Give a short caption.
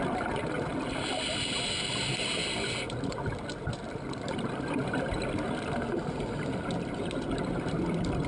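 Underwater sound of a scuba dive.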